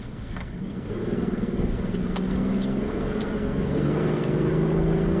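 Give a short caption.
Fire department response vehicle driving, heard from inside the cab, its engine pulling steadily.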